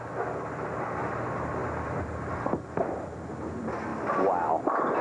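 Bowling ball thrown with a thump about halfway through, rolling down a wooden lane and crashing into the pins near the end, over the hubbub of a bowling alley crowd.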